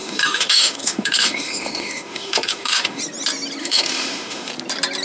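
Steel pipes and wire grill racks of a homemade pipe wood-gas stove clinking as they are handled: a quick run of sharp metallic clinks, several leaving a brief ring.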